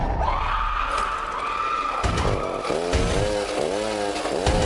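Chainsaw engine revving hard, held at high revs for a few seconds, then blipped up and down several times near the end.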